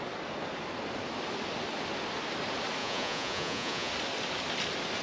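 Steady outdoor background hiss, even and featureless, with no distinct mechanical event.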